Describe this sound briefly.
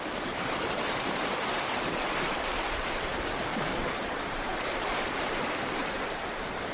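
Ocean waves washing in.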